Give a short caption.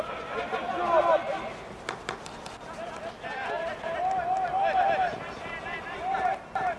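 Field hockey players shouting calls to each other across the pitch in bursts.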